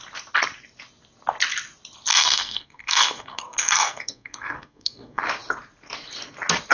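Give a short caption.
Crisp fresh lettuce leaf bitten and chewed close to the microphone. Soft mouth sounds come first.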